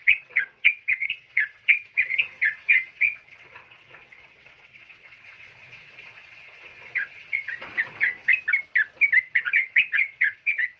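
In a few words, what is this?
bulbul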